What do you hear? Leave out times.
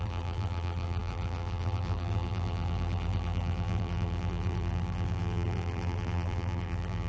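JCB backhoe loader's diesel engine running steadily at work, with a deep low hum throughout.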